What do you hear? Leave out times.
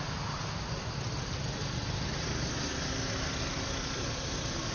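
Steady background din of distant traffic, with a low engine hum and faint, indistinct voices over a thin steady high tone.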